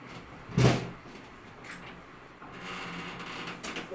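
A steel wardrobe being searched: a short, loud burst about a second in, then softer rustling of things being moved about inside the cupboard towards the end.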